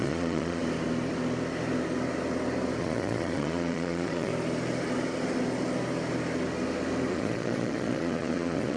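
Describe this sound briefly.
Kubota G6200H diesel garden tractor running steadily under load, with its mower deck cutting tall grass.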